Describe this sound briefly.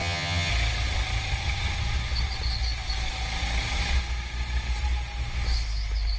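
Go-kart at speed heard from on board: a heavy low rumble, with the kart motor's pitch rising and falling several times as it speeds up and slows through the laps.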